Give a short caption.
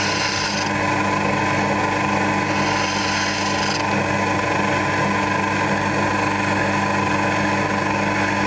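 Small benchtop metal lathe running steadily, spinning a BMW M50B25 engine valve while a screwdriver blade scrapes the carbon deposits off the valve head.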